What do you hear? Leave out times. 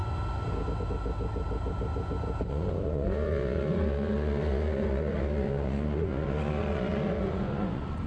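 Side-by-side UTV racing engines running hard.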